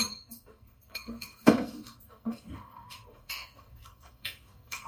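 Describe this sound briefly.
Metal spoons and chopsticks clinking and scraping against bowls while eating, in many short, irregular clinks, several of them ringing briefly.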